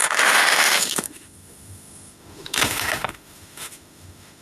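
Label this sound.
plastic bag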